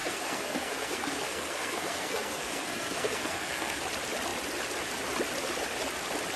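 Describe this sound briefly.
A small, fast stream rushing and splashing over rocks and a submerged board.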